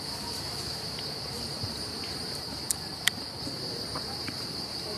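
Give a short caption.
A steady, high-pitched insect chorus drones without a break. A few short, sharp clicks cut through it.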